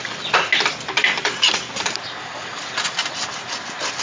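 Knife cutting raw shark meat on a wooden chopping board: several sharp knocks and slicing strokes in the first two seconds, then quieter cutting.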